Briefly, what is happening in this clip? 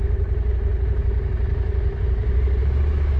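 Husqvarna Norden 901's parallel-twin engine running at low, steady revs as the motorcycle is ridden slowly.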